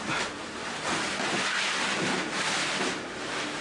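Soft rustling of clothing and bedding as a person shifts and changes on a bed.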